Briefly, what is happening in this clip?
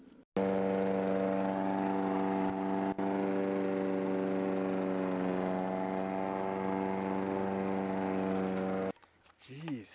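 Husqvarna walk-behind rotary lawn mower's small engine running steadily.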